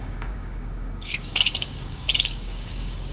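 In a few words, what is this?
faucet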